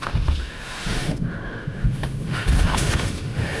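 Rummaging and handling noise: clothing and a life vest rustling against a chest-worn microphone, with scattered clicks, knocks and low thumps as someone searches pockets and a car's door area for a key fob.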